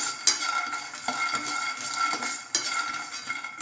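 Raw peanuts being dry-roasted in a nonstick frying pan, rattling and skittering as a slotted spatula stirs and scrapes them around, with a steady high tone underneath.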